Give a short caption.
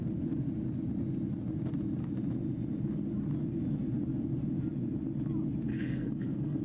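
Boeing 767-300ER passenger cabin noise in flight: a steady, low engine and airflow roar that holds level throughout.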